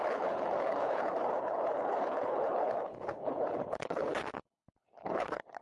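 Steady rush of water and wind noise from a speeding boat, then a run of loud, irregular splashes as spray and waves break close by. The sound drops out for about half a second around four and a half seconds in.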